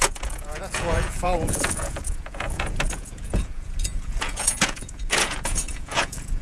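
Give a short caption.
Anchor chain clinking and rattling as it is hauled hand over hand into a small boat, with frequent sharp clanks of the links, over a low rumble of wind on the microphone.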